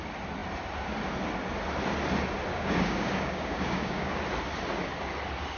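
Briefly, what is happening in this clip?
Cabin running noise of an E233 series 2000-subseries commuter train with Mitsubishi IGBT-VVVF inverter drive, running through a subway tunnel.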